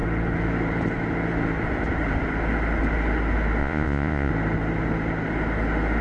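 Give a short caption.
Alfa Romeo Giulia Quadrifoglio's twin-turbo V6 exhaust at a steady motorway cruise, heard from the rear of the car over wind and road noise.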